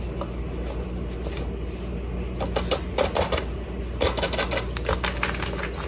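Flour being poured from a paper bag into a glass measuring cup, the bag rustling, with scattered light taps and clicks and two sharper clicks around the middle. A low steady hum runs underneath.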